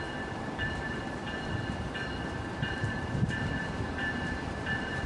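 Bell ringing steadily, about one strike every 0.7 seconds, over the low rumble of an approaching NJ Transit commuter train.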